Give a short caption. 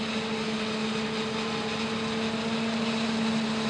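New Holland FR9060 self-propelled forage harvester with a Kemper 460 maize header, running under load while chopping corn: a steady drone of engine, cutterhead and blower. A truck's engine runs alongside as it takes the chopped crop.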